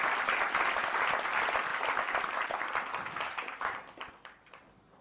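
An audience applauding in a hall, dense clapping that dies away about four seconds in, leaving a few scattered claps.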